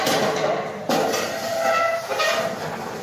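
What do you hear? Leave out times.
Metal clanks and knocks from a perforated galvanized steel cable tray section being handled and fitted overhead.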